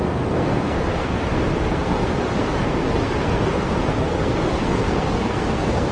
港仔, 海墘路 Manzhou Township - Behind the seawall
Behind the seawall, Bird call, Sound of the waves, Wind noise
Zoom H2n MS+XY